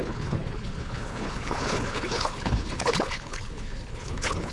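Water splashing as two hooked reef fish, a parrotfish and a redthroat emperor, thrash at the surface while they are hauled up to the boat's side. The splashes come irregularly, with a few louder ones about three seconds in.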